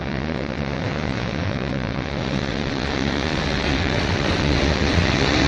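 Steady outdoor rushing noise with no clear single source, slowly growing louder, with a faint low hum coming in near the end.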